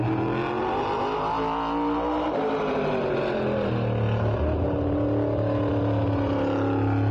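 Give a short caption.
Open-wheel modified race car running laps of a short oval track.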